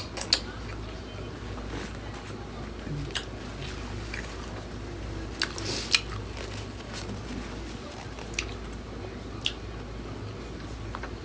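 Close-up mouth sounds of eating: scattered wet smacks and clicks from licking sauce off fingers and chewing. They bunch near the start and again about five and a half seconds in, with a few single smacks later.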